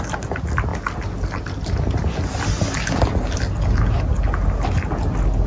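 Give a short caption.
Two Akita dogs faintly chewing and biting chunks of roasted sweet potato, with many small irregular clicks and crunches.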